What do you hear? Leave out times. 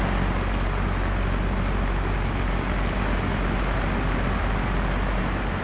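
Bosch inverter ducted split heat pump outdoor unit running in heat mode: the steady rush of its fan over a low, even hum.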